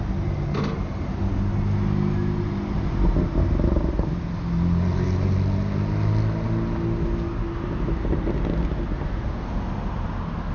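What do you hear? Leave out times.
Street traffic.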